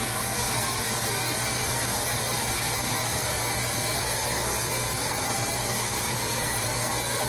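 Bathroom sink tap running steadily into the basin, an even hiss with a faint low hum underneath.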